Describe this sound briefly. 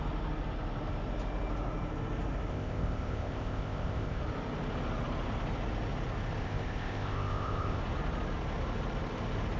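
Heavy-duty diesel truck engines running steadily, a continuous low engine noise with no breaks.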